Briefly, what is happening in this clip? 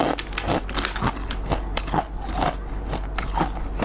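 Close-miked biting and chewing of frozen jelly: dense, crackly crunching bites one after another.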